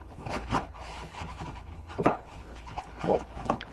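Paper towel roll being fitted on a wooden dowel holder and the paper fed through by hand: paper rubbing and rustling with several short wooden knocks, over a low steady hum.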